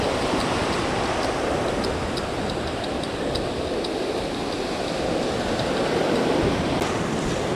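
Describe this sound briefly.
Ocean surf breaking and washing up the beach: a loud, steady rush of water.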